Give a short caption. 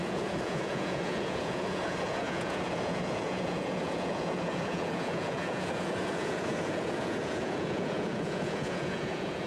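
Freight cars of a passing mixed freight train rolling by close to the track.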